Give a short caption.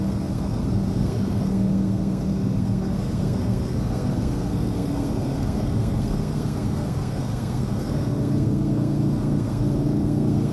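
Golf VII R's turbocharged 2.0-litre four-cylinder engine heard from inside the cabin, running under way with tyre noise from the wet track.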